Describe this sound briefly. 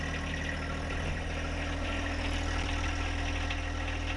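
Tractor engine running steadily at an even speed.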